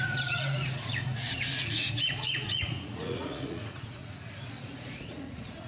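Birds calling outdoors: scattered short chirps, with a quick run of several curved calls about two seconds in, over a faint low hum that fades early on.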